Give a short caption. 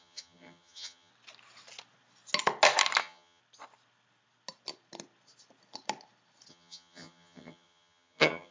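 Plastic fountain-pen ink cartridges clicking and clinking against each other and the inside of a glass jar as fingers rummage through them. Irregular clicks and rustles.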